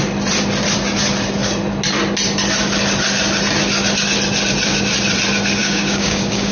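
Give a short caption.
Two metal spatulas scraping and chopping frozen Monster Energy White on the steel cold plate of a rolled-ice-cream machine.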